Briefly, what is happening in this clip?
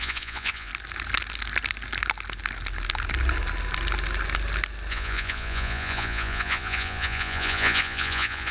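Water spray and wind crackling and buffeting on an onboard camera riding a go-kart at speed on a wet track. The kart's engine rises and falls faintly beneath the noise.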